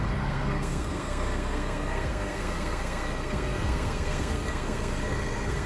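Heavy mining machinery running: a steady mechanical drone with a constant high whine, and a brighter hiss joining about half a second in.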